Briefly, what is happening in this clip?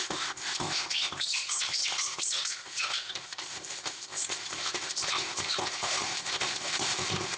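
A cutting wire being drawn through a thick polystyrene (EPS) insulation board, squeaking and rasping in quick, rough strokes.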